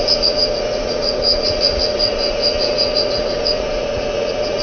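Tool and cutter grinder's wheel grinding an end mill: a steady machine hum under a fast, even, high-pitched grinding rasp that weakens about three-quarters of the way through as the cut sparks out.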